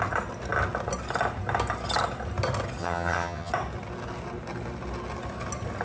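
Electric hand mixer beating softened cream cheese, powdered sugar and vanilla in a glass bowl, its beaters knocking and scraping against the glass over a low motor hum. The knocking eases to a quieter, steadier run about three and a half seconds in.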